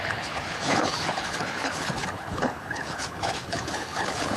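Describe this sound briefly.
Plastic air filter housing cover of a 2011 Chevy Traverse being lifted and wiggled free by hand.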